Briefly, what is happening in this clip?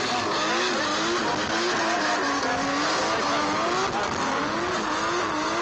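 Drift car doing victory skids, a smoky burnout.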